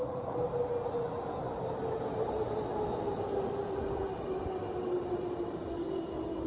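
JR 201 series electric train pulling into the platform and braking, its motor whine falling steadily in pitch over the running rumble, with faint high squeals above.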